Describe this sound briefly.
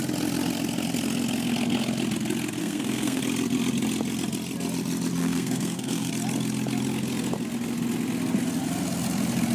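Vintage WWII warplanes' piston engines running at ground idle, a steady loud drone.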